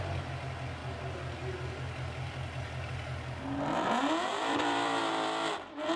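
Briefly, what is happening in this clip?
Mercedes C63 AMG's 6.2-litre V8 idling with a steady, pulsing exhaust burble through an IPE valve exhaust.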